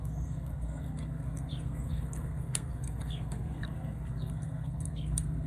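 A cat eating from a plate, with faint clicking sounds of chewing and licking throughout. Short falling bird chirps come every second or two over a steady low hum.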